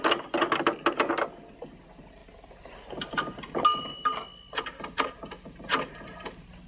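Rotary telephone being dialed: two runs of quick dial clicks, with a brief steady ringing tone in the middle of the second run.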